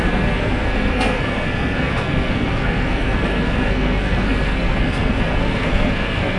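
Inside a Madrid Metro Line 5 carriage as the train pulls into a station and comes to a stop: a steady low rumble and hiss with a faint, high, steady whine and a few light clicks.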